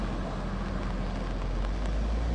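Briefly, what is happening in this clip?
Heavy trucks passing one after another on a wet road, tyres hissing through the spray under the running of their diesel engines.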